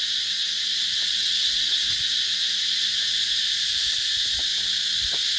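Cicadas in the trees calling in one steady, unbroken, high-pitched chorus, absolutely deafening.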